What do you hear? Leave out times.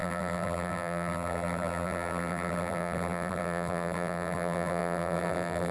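Blade 350QX quadcopter's brushless motors, heard from its onboard camera. They first spin at a steady idle on the ground.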